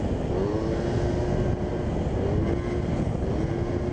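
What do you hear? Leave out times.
Moped engine running under way, its note rising and falling again and again as the throttle is worked, over rushing wind noise.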